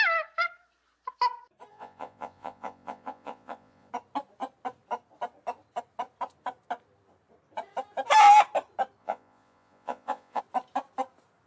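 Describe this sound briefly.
Domestic chickens calling. First come a few loud honking calls.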